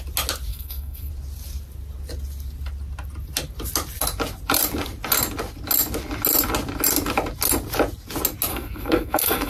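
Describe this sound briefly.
Socket ratchet clicking in quick runs as a motorcycle handlebar lever's pivot bolt is tightened from underneath.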